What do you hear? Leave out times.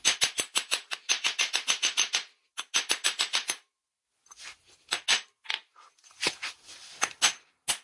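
Hammer peening cold solid rivets on steel, sped up to double speed.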